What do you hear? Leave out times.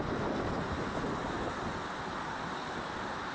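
Wind buffeting the microphone over a steady wash of road traffic noise.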